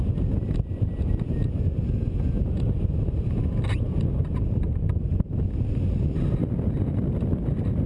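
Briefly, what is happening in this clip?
Steady rush of airflow buffeting the microphone of a camera mounted on a rigid-wing hang glider in flight, a dense low rumble with no engine.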